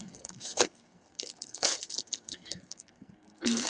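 Clear plastic packaging crinkling and rustling in short bursts as it is handled and pulled open, with a louder stretch of crinkling near the end.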